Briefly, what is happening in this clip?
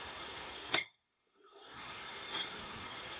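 Metal cutlery clinking against dishes while eating: scattered sharp clinks with a brief ringing, some in quick pairs or clusters, over a steady background hiss.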